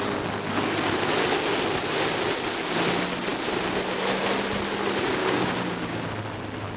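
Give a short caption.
Personal watercraft running fast over flooded river water: a steady engine drone under the rush of water spray and wind on the microphone.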